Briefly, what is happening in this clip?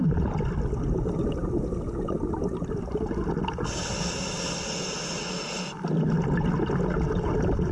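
Scuba diver breathing through a regulator underwater.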